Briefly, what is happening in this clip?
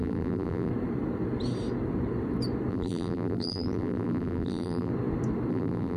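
Baby killdeer chicks peeping.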